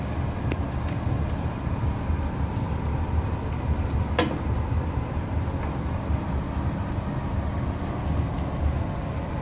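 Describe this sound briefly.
Mutton karahi and sliced onions sizzling as they fry in oil on a gas stove.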